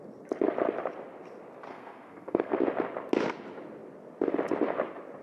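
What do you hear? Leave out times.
Aerial fireworks bursting.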